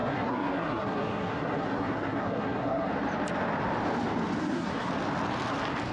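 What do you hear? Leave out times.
Cars driving past on a bridge roadway.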